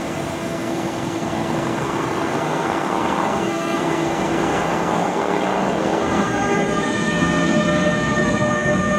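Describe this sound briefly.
NS class 186 (Bombardier TRAXX) electric locomotive pulling away with an Intercity Direct train. Its electric drive whines in several tones that slowly rise in pitch as it gathers speed, over the growing rumble of wheels on the rails as the coaches roll past.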